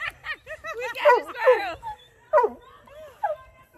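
Women laughing: several bursts of laughter with short pauses between.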